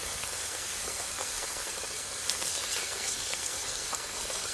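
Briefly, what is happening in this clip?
Samosas deep-frying in hot oil.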